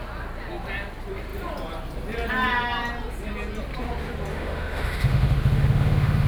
Shijian St., Changhua City - street
Students gather at noon meal streets, Binaural recordings, Zoom H4n+ Soundman OKM II
Changhua County, Taiwan